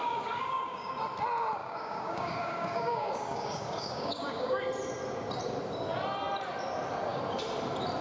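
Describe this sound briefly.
Basketball game in an echoing gym: a ball bouncing on the hardwood court, with players and coaches shouting across the hall.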